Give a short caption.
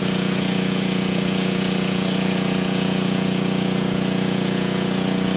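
An engine running steadily at idle, an even drone that does not change.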